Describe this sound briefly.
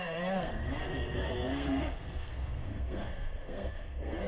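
Enduro dirt bike engine revving up and down as the rider works the throttle along a rutted dirt track, its pitch wavering quickly between short rises and falls. A low wind rumble sits under it on the helmet-mounted microphone.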